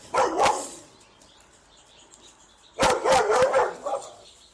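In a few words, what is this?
dog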